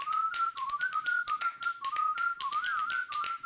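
A short tune whistled in one clear, wavering tone, over a quick, uneven run of sharp taps.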